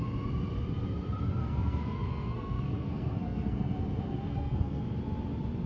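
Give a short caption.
Alstom Metropolis metro train accelerating away, its traction motors giving a whine that climbs in pitch several times in steps over a low rumble.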